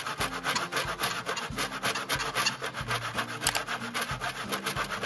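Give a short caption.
A hand miter saw cutting through a 1x2 wooden furring strip in a plastic miter box, with rapid back-and-forth rasping strokes.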